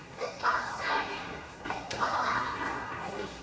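Children's voices: kids calling out and talking in a few short phrases while playing.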